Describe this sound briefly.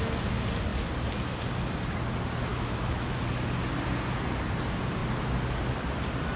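Steady rumble of motor traffic.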